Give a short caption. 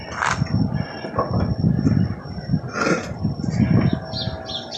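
Birds calling in the background.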